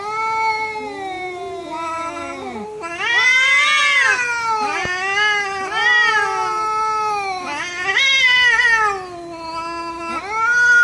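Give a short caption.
Two tabby cats caterwauling at each other in an angry standoff: long, wavering yowls that rise and fall in pitch and overlap, swelling louder several times. This is the threat yowling of a face-off between cats.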